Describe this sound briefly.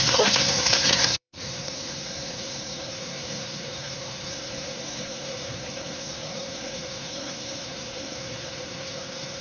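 Chicken skins deep-frying in hot oil.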